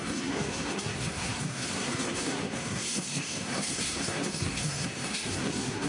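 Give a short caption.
A train's cars rolling past at speed: steel wheels clattering over the rail joints in a steady rush, with short high-pitched wheel squeals now and then.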